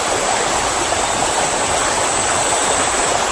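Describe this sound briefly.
Insects chirring high and continuously in a pulsing pattern.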